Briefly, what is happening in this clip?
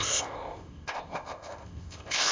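Hand ratchet clicking as it is worked back and forth to loosen a bolt: a few scattered clicks.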